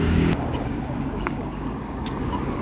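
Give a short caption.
Road traffic on a city street: cars passing with a steady traffic noise.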